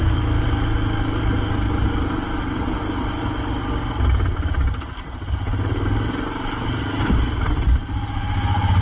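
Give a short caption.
ATV engine running as the quad is ridden, a low, steady engine note.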